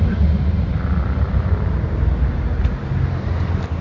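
Steady low outdoor rumble with even background noise, and a couple of faint clicks near the end.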